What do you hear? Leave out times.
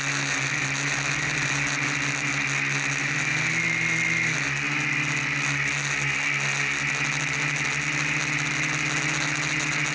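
Electric motors and propellers of a DIY 500-size quadcopter in flight, heard close from its onboard camera: a steady, loud buzzing hum with a faint hiss.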